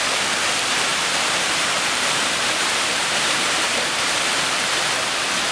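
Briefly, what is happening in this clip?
A rocky creek and small waterfall running steadily: an even, unbroken wash of water noise with no separate splashes standing out.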